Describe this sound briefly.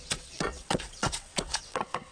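A knife chopping food on a wooden cutting board: a few scattered knocks.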